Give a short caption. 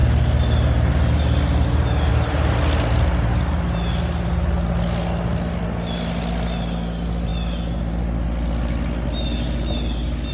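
Cessna 172 Skyhawk single-engine propeller plane flying over.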